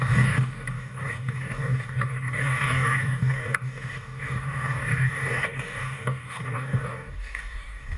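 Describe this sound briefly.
Ice hockey heard from a GoPro on a player.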